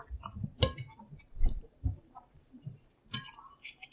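Metal forks clinking against dinner plates, a few sharp clinks, amid close-miked sounds of noodles being slurped and chewed.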